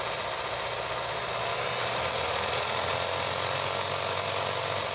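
Film projector running: a steady motor hum under a mechanical hiss, swelling slightly, then fading out near the end.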